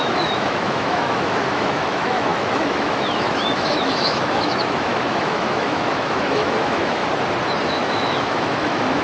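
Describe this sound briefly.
Steady rushing of flowing water, like a nearby stream.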